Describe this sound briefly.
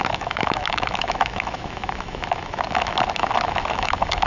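Rain falling, with raindrops ticking sharply on the camera.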